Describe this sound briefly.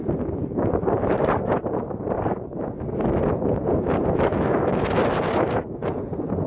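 Wind buffeting the microphone, a loud rumbling rush that swells and eases in gusts.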